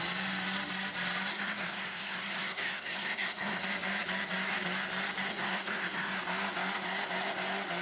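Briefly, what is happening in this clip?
Hot stock pulling tractor's BMW 535i straight-six engine running at steady high revs under full load while it drags the weight-transfer sled, with a rapid scatter of sharp clicks over it.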